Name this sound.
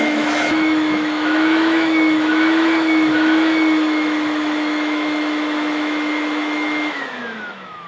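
shop vacuum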